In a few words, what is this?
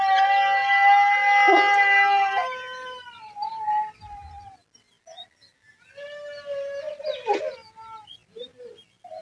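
animal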